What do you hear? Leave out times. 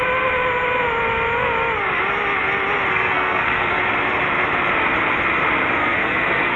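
Electric motor and propeller of an FPV model aircraft, picked up by its onboard camera, whining under a steady rush of wind noise.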